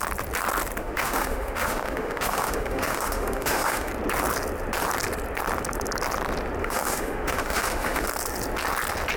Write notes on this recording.
Walking in the black ice, inside the Hayeffes school. It's particularly frozen and dangerous in this village where slopes are everywhere !